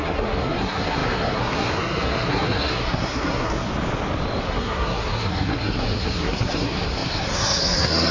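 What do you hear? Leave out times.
Go-kart running at speed, heard from onboard: a steady dense drive and rushing noise with a few short low swells.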